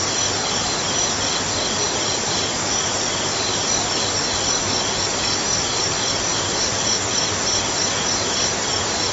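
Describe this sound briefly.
Night insects chirping steadily: several rapid, evenly repeated pulse trains at different high pitches, over a steady low background hiss.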